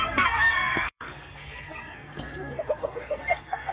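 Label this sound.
rooster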